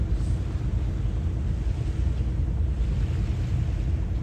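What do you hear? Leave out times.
Sea waves washing ashore over a steady low rumble.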